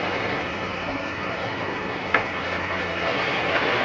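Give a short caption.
Kato HD250 excavator's diesel engine running steadily, with sharp knocks now and then.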